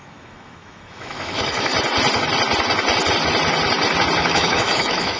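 Suzuki SV650's 90-degree V-twin engine running, loud, with rapid even pulses. It comes in about one and a half seconds in and cuts off abruptly at the end.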